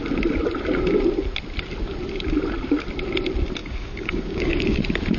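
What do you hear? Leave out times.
Muffled underwater sound inside a camera's waterproof housing: a low, steady rush of moving water.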